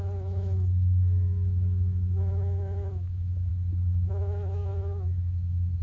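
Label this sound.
bumblebee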